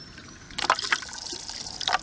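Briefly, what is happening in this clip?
Water and wet leaf debris trickling and spilling as the inner strainer is pulled out of a full Zodiac Cyclonic Leaf Catcher pool-cleaner canister.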